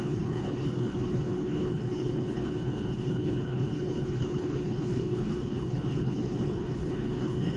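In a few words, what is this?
vehicle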